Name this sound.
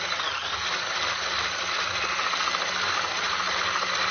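hand blender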